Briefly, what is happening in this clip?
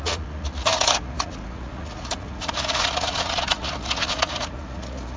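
Small steel bearing parts clinking and knocking together as hands scrub them with steel wool in a basin of dirty oily liquid.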